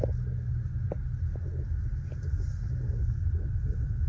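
Steady low rumble of a car driving on an icy road, heard from inside the cabin, with a few light knocks, the sharpest a moment after the start.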